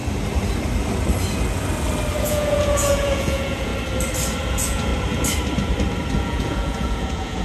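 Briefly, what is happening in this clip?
Irish Rail 8520 class DART electric multiple unit arriving into the station.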